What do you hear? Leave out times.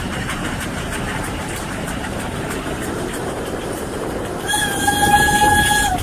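1906 StEG-built 0-8-0 steam locomotive 414.096 running along the line, with a steady rattle of wheels and running gear on the rails.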